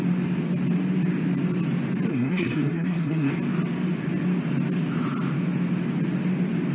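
Steady low background hum with a faint high hiss, even in level throughout, and a faint click about two and a half seconds in.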